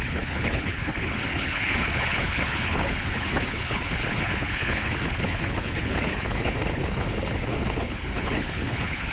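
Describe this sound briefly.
Steady wind noise buffeting the microphone of a camera carried on a road bicycle riding at speed.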